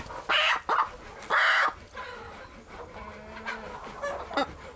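Chickens squawking and clucking while a layer pullet is held for a thigh-muscle vaccine injection. Two loud squawks come in the first two seconds, followed by quieter clucking.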